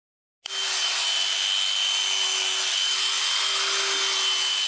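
Electric sheep shears running steadily as they clip through a sheep's fleece. The sound cuts in suddenly about half a second in: a constant high whine with a lower hum under a steady hiss.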